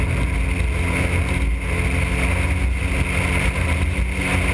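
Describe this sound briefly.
Motorboat engine running steadily as the boat cruises across open water, with a heavy low rumble of wind and water rush.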